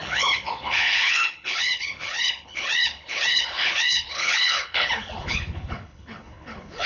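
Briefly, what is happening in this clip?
Birds calling: a quick run of short calls that rise and fall in pitch.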